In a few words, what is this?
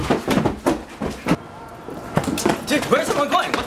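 knocks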